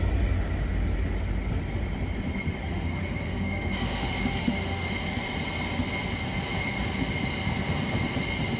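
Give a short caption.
GB Railfreight Class 66 diesel locomotive passing close.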